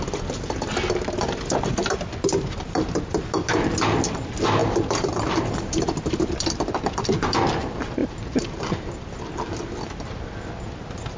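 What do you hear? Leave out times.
Small Yorkshire terriers scampering and playing on a wooden deck.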